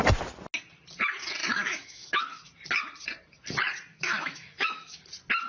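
About a second of loud rapid knocking, then a French bulldog puppy barking and yipping at its own reflection in a mirror, short high barks about two a second.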